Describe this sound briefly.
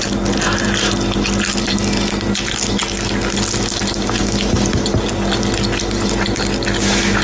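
Close-miked eating of sauce-braised snails and potato: wet chewing, lip smacks and many small mouth clicks, with three longer wet, slurpy stretches, over a steady low hum.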